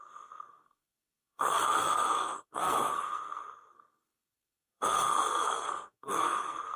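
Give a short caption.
A man snoring in his sleep.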